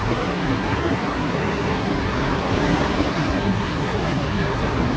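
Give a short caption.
Ocean surf washing in over rocks and sand in shallow water, a steady rushing wash, with wind rumbling on the microphone.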